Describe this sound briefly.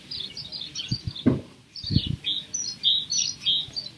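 Songbird chirping, short high notes repeated throughout.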